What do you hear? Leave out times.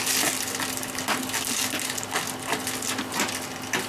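Kitten's paws scrabbling and tapping among cables, a bubble-wrap sheet and a CD on a desk: scattered light taps, clicks and crinkles.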